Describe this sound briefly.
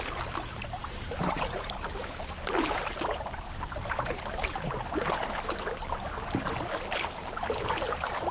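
Kayak paddle strokes: the blades dipping and pulling through calm water, with drips and small splashes coming at irregular intervals over a low steady rumble.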